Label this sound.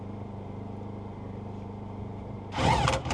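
impact driver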